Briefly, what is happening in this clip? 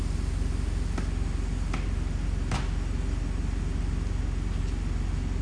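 A steady low mechanical drone.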